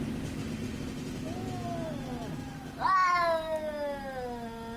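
Two domestic cats in a fighting standoff, yowling: a low steady call, then about three seconds in a loud, long, drawn-out yowl that starts high and slowly falls in pitch.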